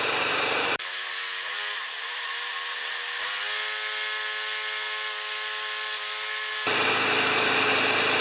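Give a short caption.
Old Tecumseh single-cylinder four-stroke lawn mower engine running steadily.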